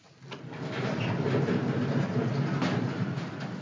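A vehicle passing by: a heavy rumble that swells up about half a second in, holds loud for a couple of seconds, and fades away near the end.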